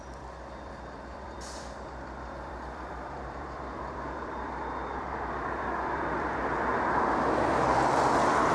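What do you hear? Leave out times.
A train passing through the station.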